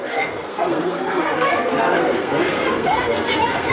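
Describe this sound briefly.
Many overlapping voices talking and calling out at once, none of them distinct: the chatter of spectators and players at a soccer field.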